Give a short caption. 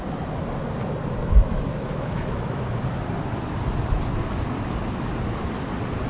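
Pedernales River water running with a steady rushing sound.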